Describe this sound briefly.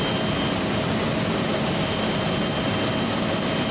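UH-1 Huey helicopter in steady low-level flight, heard from inside the cockpit: the turbine engine and rotor make a loud, unchanging rushing noise with a few steady high whining tones on top.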